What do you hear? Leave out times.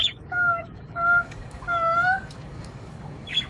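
Pet budgerigars calling.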